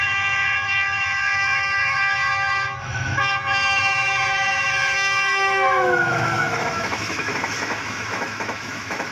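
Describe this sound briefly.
A Pakistan Railways Green Line Express passing at speed with its locomotive horn blowing.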